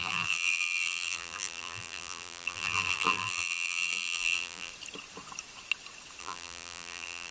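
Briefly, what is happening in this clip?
Scuba regulator breathing, heard through an underwater camera housing.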